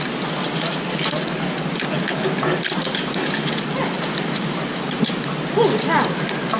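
Irregular sharp clicks and ticks, with faint voices near the end.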